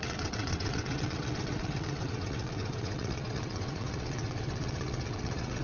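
Tractor engine running steadily, a fast, even chugging beat.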